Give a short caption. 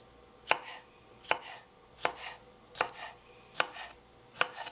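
Santoku-style chef's knife chopping dill pickles on a bamboo cutting board.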